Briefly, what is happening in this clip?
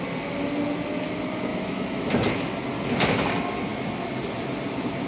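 Škoda 32Tr SOR trolleybus running, heard from inside.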